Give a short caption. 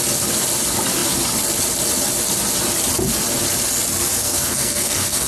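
Kitchen faucet running steadily into a stainless steel sink.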